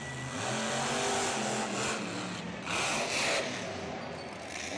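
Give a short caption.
Monster truck's supercharged V8 engine revving hard in repeated bursts, its pitch climbing and falling as the truck accelerates and jumps dirt mounds.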